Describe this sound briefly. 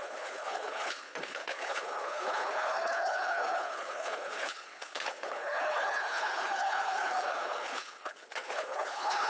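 Skateboard wheels rolling on concrete, with the sharp cracks of tail pops and landings in three pairs.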